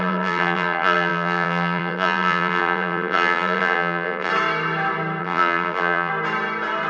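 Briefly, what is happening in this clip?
Full peal of four swinging church bells tuned e' g' a' c'', ringing together.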